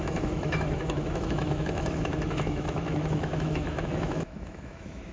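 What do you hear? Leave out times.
Moving walkway running with a steady low hum under the echoing noise of a large terminal hall.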